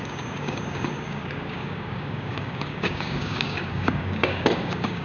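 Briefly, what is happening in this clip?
Snap-off utility knife slicing through packing tape and cardboard on a parcel, with scattered clicks and scrapes.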